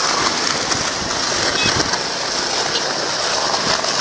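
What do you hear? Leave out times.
Skateboard wheels rolling over stone paving slabs.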